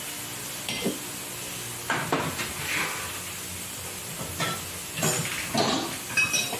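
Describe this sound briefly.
Glass bottles and kitchen utensils knocking and clinking at irregular moments as bottles are handled and set down, over a steady hiss.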